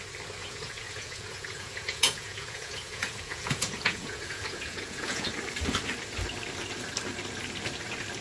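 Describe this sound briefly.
Kitchen tap running in a thin stream into a stainless steel sink, a steady soft splash, with a few light clicks and knocks.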